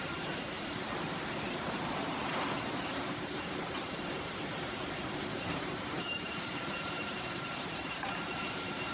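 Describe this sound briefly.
CNC sawmill running with a steady mechanical noise, broken by three stretches of a louder high-pitched squealing whine as the saw cuts boards from a log fed through on the carriage.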